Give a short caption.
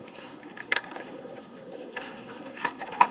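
Scattered light knocks and clicks of wooden parts and a drill being handled and set down on a wooden table, over a faint steady hum.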